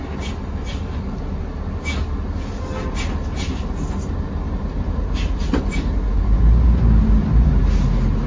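Intercity bus engine running, heard from inside the driver's cab as a low rumble, with scattered light clicks and rattles; the engine gets louder from about six seconds in.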